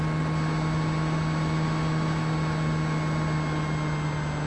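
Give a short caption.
Motor and propeller of an X-8 RC flying wing heard in flight from a camera on the airframe: a steady drone with higher whining tones over wind rush.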